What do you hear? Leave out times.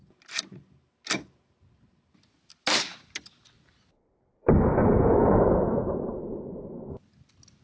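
Colt Vest Pocket .25 ACP pistol test-fired remotely while clamped in a vise. A few sharp metallic clicks as the magazine is seated come first.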